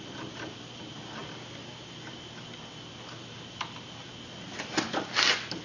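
Small clicks and taps of a plastic Garmin Striker 4 fish finder and its base being handled, with a quick cluster of clicks and a brief rustle about four and a half to five and a half seconds in. A faint steady high whine runs underneath.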